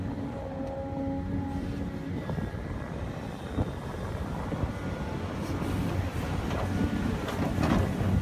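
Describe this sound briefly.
Tracked excavator's diesel engine running steadily under hydraulic load while it digs, with several sharp clanks and scrapes of the steel bucket biting into dirt and stones.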